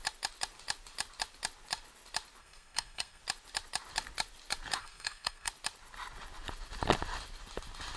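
Paintball marker firing a steady string of shots, about five a second. Near the end the shots give way to rustling of ferns and brush as the player moves, with one louder snap.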